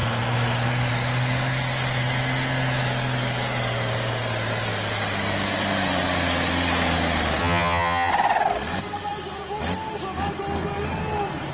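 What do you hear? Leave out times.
Diesel pulling tractor running flat out under load as it drags the sled.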